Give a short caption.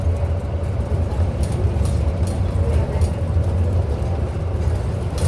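Inside a moving Scania Enviro400 MMC double-decker bus: a steady low drone of the engine and road noise, with scattered light clicks and rattles.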